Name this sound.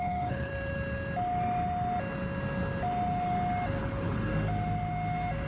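level crossing alarm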